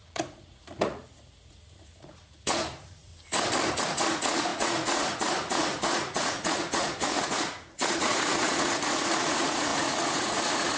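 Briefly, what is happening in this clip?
A power tool rattles in short quick bursts.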